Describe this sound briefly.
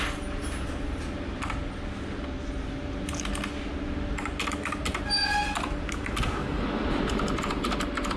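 Typing on a computer keyboard: quick runs of key clicks with short pauses between them, over a steady low hum.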